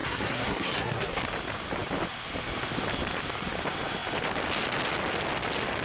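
Wind buffeting the microphone aboard a moving boat, an uneven rushing noise, with the boat's running and the water beneath it.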